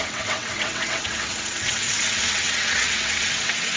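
Diced potatoes sizzling steadily in oil in a cast iron skillet as a spatula stirs through them, with a few light scraping clicks in the first second.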